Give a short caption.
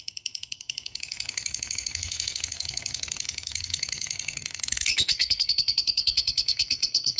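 Lovebird singing ngekek.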